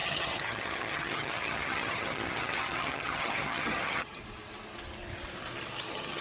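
Salmon fillets sizzling in hot oil in a frying pan, a dense steady sizzle. About three and a half seconds in it drops abruptly to a quieter sizzle with a few small crackles.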